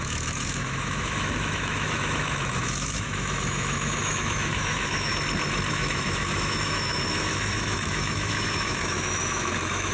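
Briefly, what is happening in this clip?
Massey Ferguson 1102 tractor's diesel engine working, pulling a manure spreader through mud.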